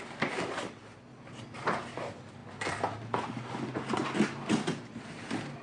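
Packaging being handled and opened by hand: paper and plastic rustling and crinkling in short, irregular scrapes.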